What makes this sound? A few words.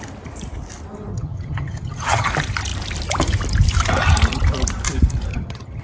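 water splashing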